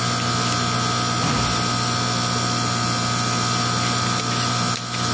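Steady electrical buzz of a Frantz magnetic separator running, an unchanging hum with no rise or fall. A single short click comes about four and a half seconds in.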